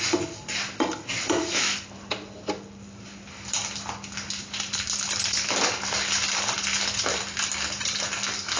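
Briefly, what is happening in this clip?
Spatula stirring cardamom pods in ghee in a stainless steel pan.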